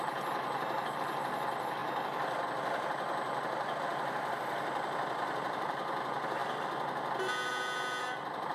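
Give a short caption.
Radio-controlled scale construction machines running with a steady, diesel-like engine sound.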